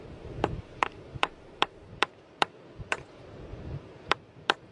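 Light, sharp taps on a hand-held fossil-bearing rock, to crack it open: seven evenly spaced ticks, about two and a half a second, then a pause and two more.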